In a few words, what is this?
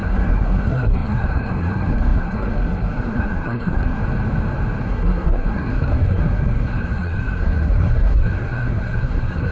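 car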